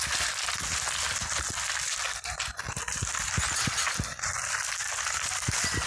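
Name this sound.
cattle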